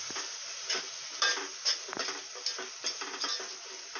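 A metal spoon scraping against a metal pot in repeated strokes as a thick tomato and onion masala is stirred, with the masala sizzling underneath.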